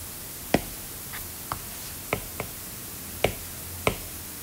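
Stylus tapping on a tablet's glass screen: about seven faint, sharp taps at irregular intervals, as a selection is copied and pasted in a note app.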